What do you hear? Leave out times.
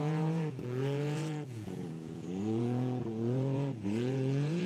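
Race UTV engine revved hard in repeated bursts.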